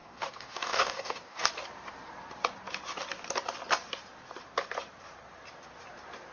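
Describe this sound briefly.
Recoil starter pulley and housing of a Briggs & Stratton snowblower engine being spun and handled by hand, giving scattered irregular clicks and rattles of plastic and metal.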